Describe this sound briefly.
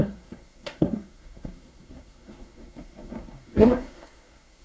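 Hex screwdriver working a tiny screw into an aluminium RC crawler beadlock rim, with scattered small metallic clicks and taps.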